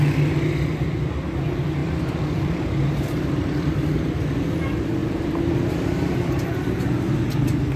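Steady low drone of city street traffic, with vehicle engines running close by on the road.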